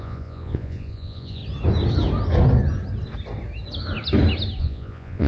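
Small birds chirping and twittering in the early morning, many short, quick notes sliding up and down in pitch, over a low outdoor background. A few brief low bumps come through, the strongest about two seconds in.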